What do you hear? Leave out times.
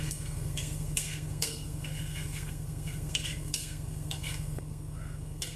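A metal spatula scraping and tapping against a wok, about a dozen times, as minced garlic is stirred in melted butter, over a faint sizzle and a steady low hum.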